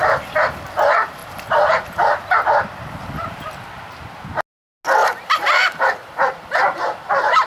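A dog barks at a decoy with a bite sleeve, two or three quick barks a second. The barking breaks off midway, the sound cuts out completely for a moment, then the barking starts again.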